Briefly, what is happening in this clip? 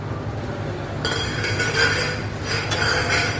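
Glassware and dishes clinking and knocking as they are handled on a counter: irregular clinks, some ringing briefly, over a steady low hum.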